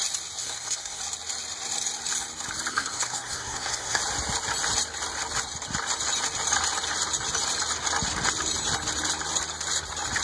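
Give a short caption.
Steel chain harrow dragged over pasture ground by a horse, its linked tines rattling and clinking continuously as it breaks up manure and matted grass.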